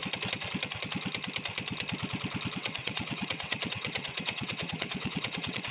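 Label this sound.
small engine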